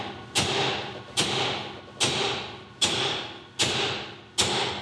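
Hammer blows on a race punch driving a pinion bearing race into a Toyota third-member differential housing: seven even strikes about 0.8 s apart, each a sharp metallic hit that rings off.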